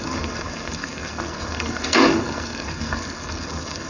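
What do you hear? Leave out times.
Chicken and vegetable soup simmering in a pan with a steady soft bubbling hiss, stirred with a spatula. Occasional sharp clicks and knocks of utensil or lid against the pan.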